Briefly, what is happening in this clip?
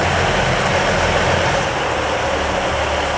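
KiHa 85 series diesel multiple unit pulling away, its carriages passing close by with the steady rumble of their underfloor Cummins diesel engines and wheel noise on the rails.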